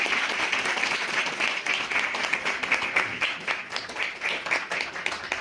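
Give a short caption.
Audience applauding.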